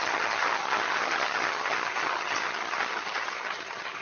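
Audience applauding, the clapping slowly dying away toward the end.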